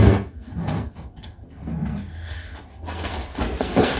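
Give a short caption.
Drawers being pulled open and pushed shut with several sharp knocks, and loose things rattled about as someone rummages through them.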